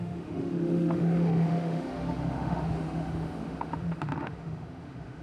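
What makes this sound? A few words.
vehicle engine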